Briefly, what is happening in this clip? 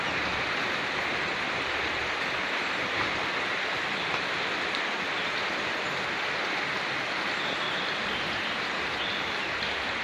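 Steady rain falling on leafy trees and garden plants, an even wash of noise that does not let up.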